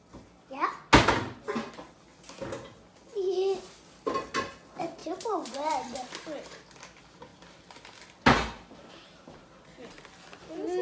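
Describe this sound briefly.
A paper packet of Jell-O powder rustling and a plastic mixing bowl being handled on a tile counter.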